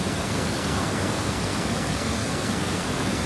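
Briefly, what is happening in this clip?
A waterfall pouring into a pool: a loud, steady, unbroken rush of falling water.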